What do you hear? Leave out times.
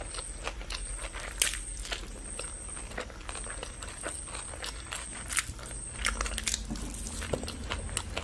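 Close-miked mouth sounds of a person eating stir-fried noodles by hand: chewing and slurping, with frequent irregular wet clicks and smacks, over a low steady hum.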